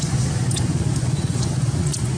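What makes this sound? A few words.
engine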